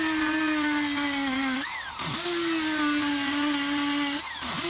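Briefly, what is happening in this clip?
Corded electric drill boring into a concrete paving block.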